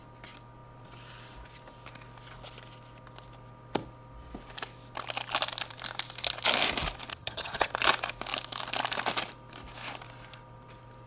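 A trading card pack wrapper being torn open and crinkled by hand: a run of crackling tears and crinkles lasting about four seconds, starting around the middle, with a short last crinkle after it and only light handling before.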